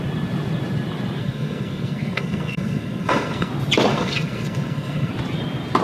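Tennis racket strings striking the ball in a rally: a serve about three seconds in, a louder return just after, and another stroke near the end, with a few fainter knocks between.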